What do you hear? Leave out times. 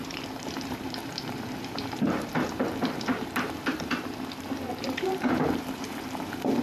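Block of tofu deep-frying in hot oil in a metal wok: a quiet sizzle with scattered crackles.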